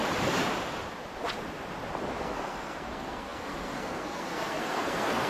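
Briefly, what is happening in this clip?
Small waves breaking and washing up a shingle beach, the surf swelling and easing, with wind buffeting the microphone.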